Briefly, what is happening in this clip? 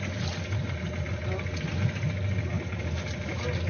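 Fishing boat's engine idling steadily, with water splashing and dripping as a wire fish trap is hauled up out of the sea against the hull.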